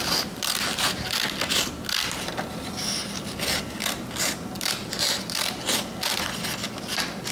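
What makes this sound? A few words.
scissors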